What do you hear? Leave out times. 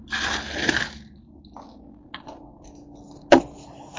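Dishes and a plastic colander knocking and clattering around a stainless steel kitchen sink, with a few short spells of tap water running while grapes are rinsed.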